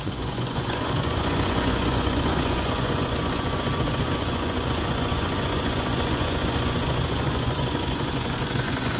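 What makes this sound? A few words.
steam engine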